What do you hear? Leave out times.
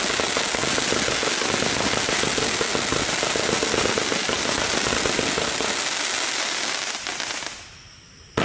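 A 195-shot consumer firework cake firing shots in quick, continuous succession.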